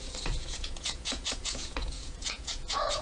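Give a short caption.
Small pieces of paper ephemera handled and sorted on a tabletop: a string of quick, irregular crisp paper clicks and rustles.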